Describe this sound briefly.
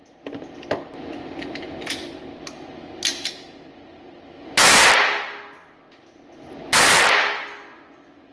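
Gunshots from a small handgun, fired one at a time on an indoor range.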